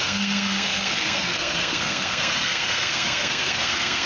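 Steady background hiss of room noise, with a brief low hum about half a second in; the quiet crafting with the glue stick and glitter makes no clear sound.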